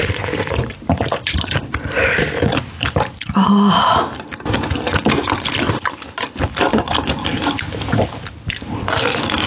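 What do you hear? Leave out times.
Close-miked eating sounds of a person chewing soft squid intestines and side dishes: a dense run of wet, irregular chewing and biting noises mixed with crunching bites.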